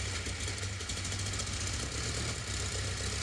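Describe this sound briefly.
1918 Curtiss OX-5 water-cooled V8 aero engine, enlarged to 9 litres, idling steadily in a Frazer Nash special.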